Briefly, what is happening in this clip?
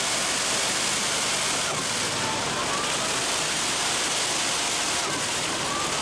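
Argo amphibious tracked vehicle's engine running hard under load as the machine churns through deep mud and water: a loud, steady engine-and-splash noise with no let-up.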